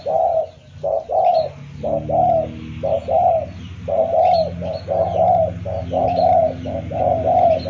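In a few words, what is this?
dove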